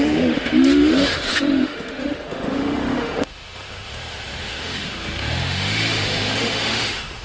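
Dirt-bike engine revving up and down over rough ground, the throttle cut sharply about three and a half seconds in, then the engine revving up again near the end.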